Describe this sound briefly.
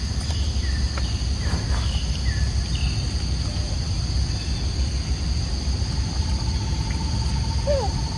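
Outdoor ambience: a steady high-pitched insect drone over a low rumble.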